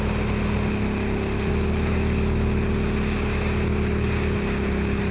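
Motorcycle engine running steadily at cruising speed with heavy wind rush, heard from a handlebar-mounted camera.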